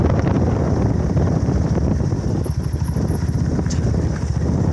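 Motorcycle taxi's engine running with a steady low rumble while riding, wind buffeting the microphone.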